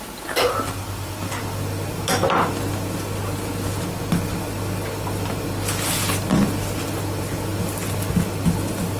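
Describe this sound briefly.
Kitchen handling sounds: a few sharp knocks and clinks on the countertop.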